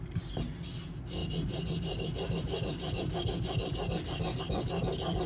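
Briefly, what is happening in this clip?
Steel knife blade scrubbed rapidly back and forth on a Suehiro SKG-27 combination whetstone.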